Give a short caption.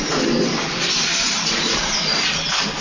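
Birds calling: scattered high chirps, with the low cooing of a pigeon or dove.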